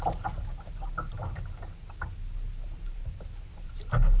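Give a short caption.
A kayak being paddled, with the irregular splash and drip of paddle strokes in the water. Four sharp knocks come through it.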